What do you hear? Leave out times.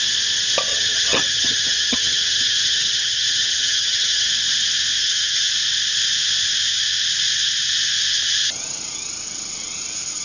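Steady, high buzzing chorus of forest insects.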